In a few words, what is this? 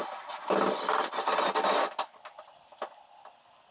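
power tool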